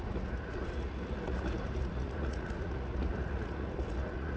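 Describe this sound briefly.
Wind rush and rolling road noise from a recumbent trike under way, with a few sharp knocks from the wheels or frame over bumps.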